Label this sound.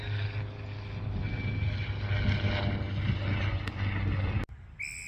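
whistle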